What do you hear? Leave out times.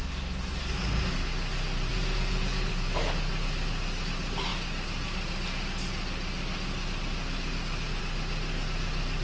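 A motor running with a steady low drone, with a few light knocks.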